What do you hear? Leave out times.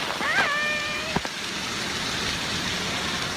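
Steady rush of water with the hollow din of an indoor water park pool.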